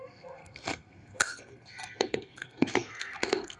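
Crunching as a rolled Doritos Dinamita tortilla chip is bitten and chewed: a dense run of crisp crackles starting about one and a half seconds in.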